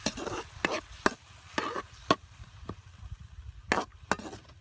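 Spatula stirring sauce in a metal wok, knocking and scraping on the pan about every half second, with a second pair of knocks near the end, over the sizzle of garlic, onion and marinade coming to the boil.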